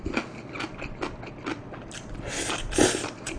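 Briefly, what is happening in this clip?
Close-miked chewing.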